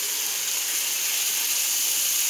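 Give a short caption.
Sizzling in a hot pan of onions fried in sesame oil.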